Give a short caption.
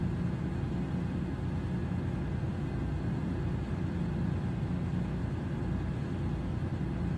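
Steady low rumble of a ship's machinery with a faint constant hum, unchanging throughout.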